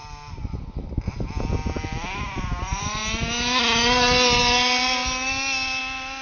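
Zenoah G320 32cc two-stroke engine of a 1/5-scale KM Baja RC buggy, through a silenced side pipe: choppy throttle blips, then revving up in a rising whine and held at a steady high pitch. It is loudest about three and a half seconds in as the buggy passes close, then fades as it moves away.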